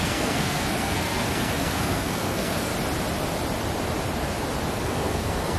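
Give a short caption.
The Great Falls of the Passaic River, a wide, high waterfall, rushing steadily as one constant wash of falling water.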